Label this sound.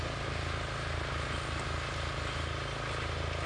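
excavator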